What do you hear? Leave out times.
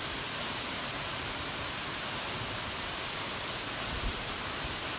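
Steady rush of water from a thin waterfall plunging into a pool in a rock gorge.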